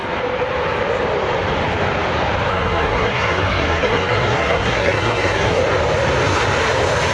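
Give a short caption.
F-16 fighter jet engine at full power on its takeoff run and climb-out.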